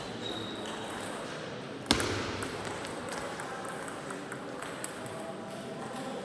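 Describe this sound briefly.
Table tennis rally: the plastic ball clicking off bats and the table.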